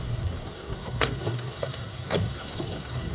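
A spinning reel is cranked as a hooked fish is brought in on a jigging rod, giving sharp clicks about once a second over a low boat rumble.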